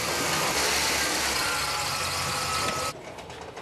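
A car driving by: a steady rush of engine and tyre noise with a faint whine in it, cut off suddenly about three seconds in.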